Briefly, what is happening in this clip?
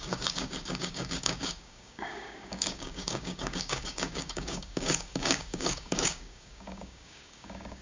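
A hard Ipomoea pes-caprae (beach morning glory) seed rubbed back and forth by hand on a small piece of sandpaper: rapid scratching strokes in four bursts with short pauses between. The seed coat is being scarified, worn thin so the seed can take up water and germinate.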